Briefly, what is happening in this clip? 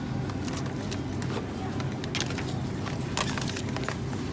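Supermarket background: a steady low hum with scattered sharp clicks and taps.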